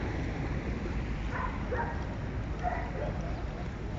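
Outdoor city ambience: a steady low rumble with a few faint short calls or voices in the distance, about one and a half, two and three seconds in.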